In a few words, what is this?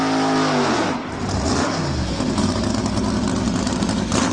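car engine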